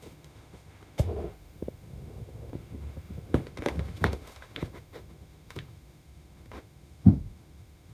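Two cats play-fighting under a draped fleece blanket on a wooden floor: scattered rustles, scrapes and soft bumps. There is a thump about one and a half seconds in, a busy patch of rustling and knocks midway, and the loudest knock near the end.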